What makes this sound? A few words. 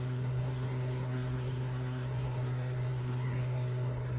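tractor engine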